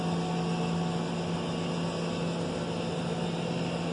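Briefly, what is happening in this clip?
Steady low electrical-mechanical hum from indoor machinery, holding one even pitch.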